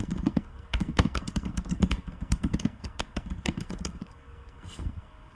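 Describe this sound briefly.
Typing on a computer keyboard: runs of rapid key clicks in three bursts.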